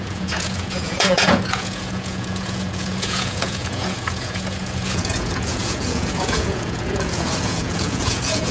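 Gloved hands tossing and mixing seasoned julienned radish and bean sprouts in a metal pan, with soft rustling and scraping. Two sharp metallic clinks come about a second in, over a steady low hum.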